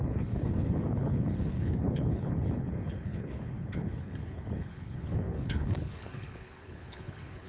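Wind buffeting the microphone: a loud, rough low rumble with a few faint clicks, easing off about six seconds in.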